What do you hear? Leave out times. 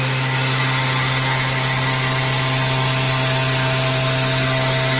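CNC router spindle milling a clear sheet, running steadily with a constant low hum, a high whine and cutting noise.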